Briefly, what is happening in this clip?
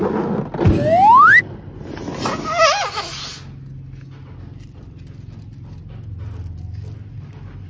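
A filled latex balloon rubbed and squeezed between hands, squeaking with crackly rubbing.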